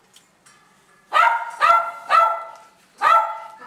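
Border collie barking four times, the first about a second in, the next two in quick succession and the last a second later.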